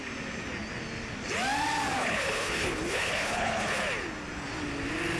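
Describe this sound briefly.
ZMR250 racing quadcopter's brushless motors and propellers whining, heard from the onboard camera, the pitch swooping up and down several times with throttle changes.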